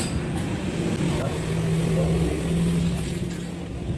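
Low, steady rumble of a motor vehicle engine running nearby, a little louder in the middle, with a sharp clink right at the start.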